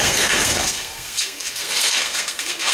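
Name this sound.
train air system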